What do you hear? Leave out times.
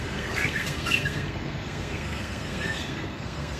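A shrike (pentet) singing on and on in short chirping notes and twittering phrases.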